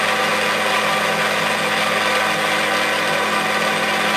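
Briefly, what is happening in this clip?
The motor of a Quorn tool and cutter grinder running steadily, spinning a coarse straight grinding wheel: an even hum with a high whine that does not change in pitch or level.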